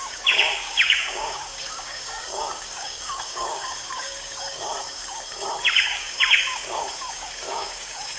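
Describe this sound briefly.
Amazon rainforest soundscape.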